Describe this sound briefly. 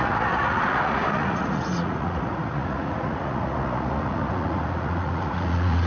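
Road traffic.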